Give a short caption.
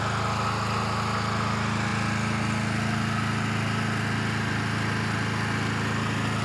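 XLNT 7000 W portable generator's engine running steadily at a constant speed.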